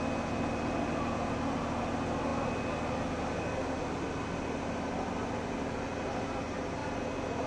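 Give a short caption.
Steady drone of running machinery, with a thin high whine and a broad hiss over it, unchanging throughout.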